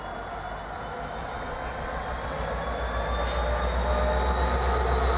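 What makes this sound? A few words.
train horn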